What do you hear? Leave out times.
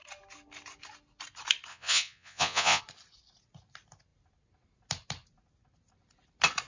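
Plastic clicks and clatter of a green toy mini-disc shooter being picked up, worked, aimed and loaded, with small plastic discs clattering on a wooden floor.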